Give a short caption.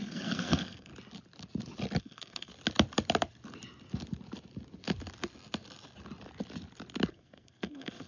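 Plastic wrap and tape on a cardboard box crinkling and tearing as it is pulled open by hand, with scattered sharp clicks and scrapes of the cardboard.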